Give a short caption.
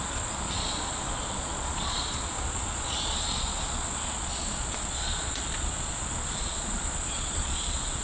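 Steady high-pitched insect drone.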